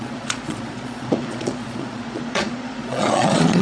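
Light plastic clicks and knocks of a Lego motorcycle model being handled and set down on a table, the loudest knock about two and a half seconds in, followed by a short scraping rush near the end.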